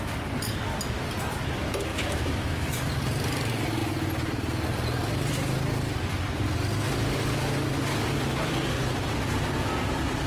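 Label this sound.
vehicle engine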